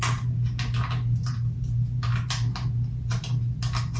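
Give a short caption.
Scattered light clicks and taps of small plastic hair-clipper guard attachments being handled in the hands, about a dozen at irregular spacing, over a steady low hum.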